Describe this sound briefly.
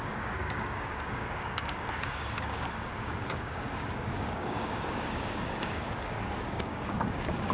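Diesel freight locomotive rumbling steadily at low speed or idle.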